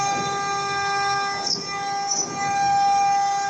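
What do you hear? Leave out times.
CNC router spindle whining steadily at a fixed pitch as its bit cuts an aluminum-plastic composite panel.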